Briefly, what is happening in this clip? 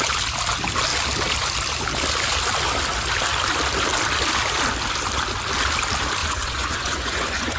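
Irrigation water gushing steadily out of the open end of a black plastic pipe and splashing into a muddy field channel, with a steady low hum underneath.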